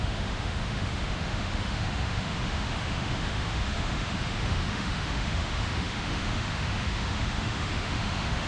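Steady, even rushing of the river and waterfall in the gorge, with no breaks or distinct events.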